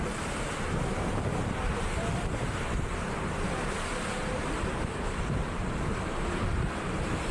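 Typhoon-force wind and driving rain blowing hard: a dense, loud rush that surges in gusts, with a few faint whistles that slide in pitch.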